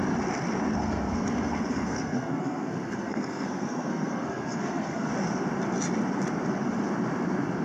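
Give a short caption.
Surf of a rough, rising sea breaking against the rocks of a sea wall.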